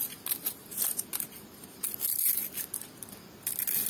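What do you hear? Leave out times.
Small scissors snipping lontar palm leaf (ental), cutting a fringe pattern into a folded piece: many short, sharp snips in quick, irregular clusters.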